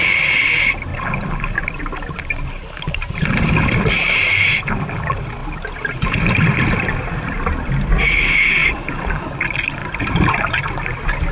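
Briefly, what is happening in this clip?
Open-circuit scuba breathing heard underwater.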